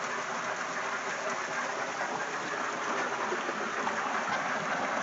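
Spring water pouring from a pipe spout into a shallow rock pool: a steady, even rush of falling water.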